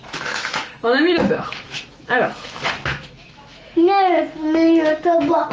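Speech: a young child talking, with the words not made out.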